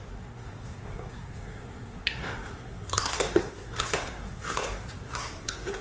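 Crispy pork belly skin (pork kawali) being bitten and chewed close to the microphone. A first sharp crunch comes about a third of the way in, the loudest crunches follow just after, then steady chewing crunches about twice a second.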